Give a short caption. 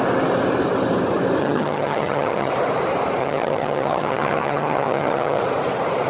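Speedboat running fast: steady engine noise mixed with water rushing and splashing along the hull, with wind on the microphone.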